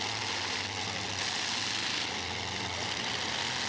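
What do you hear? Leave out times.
Race car engines running loud and steady during a feature race.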